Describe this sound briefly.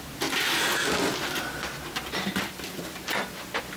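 A sheet of roofing felt rustles and scrapes against a wooden birdhouse roof as it is handled and folded over the edge, along with several light clicks and taps.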